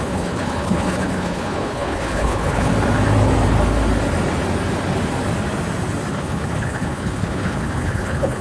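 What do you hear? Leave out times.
Sawmill band saw running steadily while wide wooden planks are fed through its blade, with a repeating hum.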